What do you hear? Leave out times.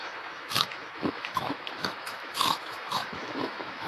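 Close-miked chewing and lip-smacking of a person eating a mouthful of rice by hand, with irregular short clicks and small wet sounds.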